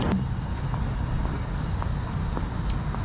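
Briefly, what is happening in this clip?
Outdoor rumble of wind on the microphone and traffic.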